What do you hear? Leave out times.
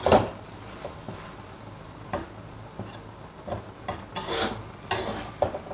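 Spatula scraping and knocking against a wok as fried rice is stirred and tossed, in quick irregular strokes.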